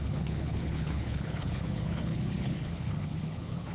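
A large vehicle's engine running with a steady low drone that weakens after about a second and a half.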